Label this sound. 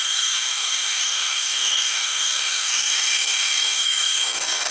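bandsaw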